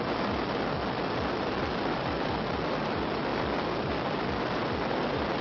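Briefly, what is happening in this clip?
Wind rushing in through the open door of a high-wing light aircraft in flight, over the steady drone of its engine and propeller. Loud and even throughout, with a regular low pulsing underneath.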